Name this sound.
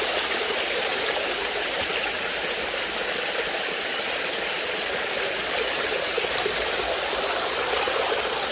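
stream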